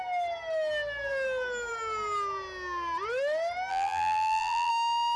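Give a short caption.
Ambulance siren wailing loudly.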